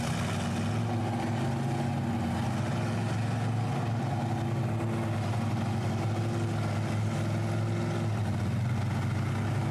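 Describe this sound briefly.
Engines of lifted mud trucks on giant tires running steadily, with revving that rises and falls in pitch later on.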